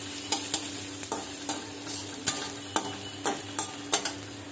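Metal spatula scraping and clicking against a metal kadai, about twice a second, as chopped onions are stirred. Underneath is a steady sizzle of the onions frying in oil.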